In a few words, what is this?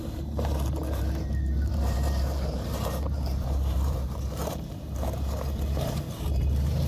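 toy on sand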